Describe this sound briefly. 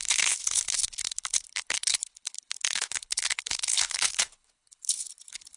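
Hook-and-loop (Velcro) tape being peeled apart by hand.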